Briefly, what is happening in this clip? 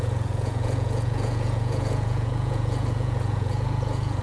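Motorcycle engine running at a steady cruise, heard from the bike being ridden.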